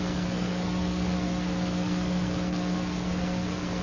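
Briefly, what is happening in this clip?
Steady hiss with a constant low hum and a few faint steady tones above it, unchanging throughout: the background noise of a soundtrack with no recorded sound.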